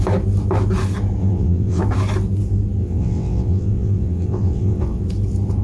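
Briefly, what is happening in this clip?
Kitchen knife slicing button mushrooms into strips on a plastic cutting board.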